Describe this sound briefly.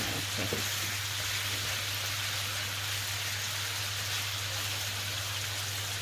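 Lamb pieces sizzling steadily as they sear and brown in hot oil in a frying pan.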